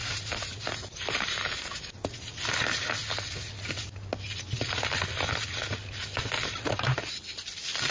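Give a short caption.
Blocks of baking soda being crushed and crumbled between the fingers: continuous crisp crunching and crackling.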